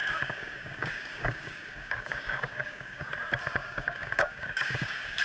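Hockey game play: sharp clacks and knocks of sticks and the puck on the rink floor and boards, scattered irregularly over a steady high rink hiss.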